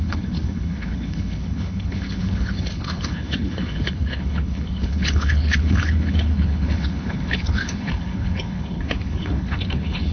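Close-up chewing of a bite of hot dog in a soft bun, with many small wet mouth clicks. A low steady hum sits underneath and grows a little louder midway.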